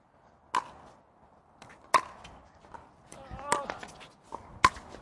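Pickleball rally: sharp pops of paddles striking the plastic ball, three loud ones about a second or more apart, with fainter clicks in between. A player gives a short exclamation about two-thirds of the way through.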